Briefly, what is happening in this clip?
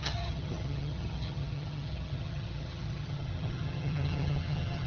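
John Deere tractor's diesel engine running under load as it pulls a trolley full of sand, its pitch shifting now and then.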